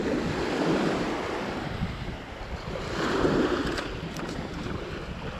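Small waves breaking and washing up a sandy beach, swelling and fading about every three seconds, with wind rumbling on the microphone.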